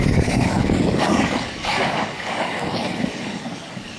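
Large-scale RC car driving, loud and crackly for the first second and a half, then fading as it moves away.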